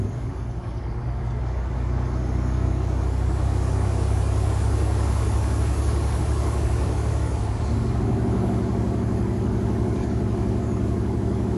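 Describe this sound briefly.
Caterpillar C15 Acert diesel of a 2011 Peterbilt 389 running while the truck is driven.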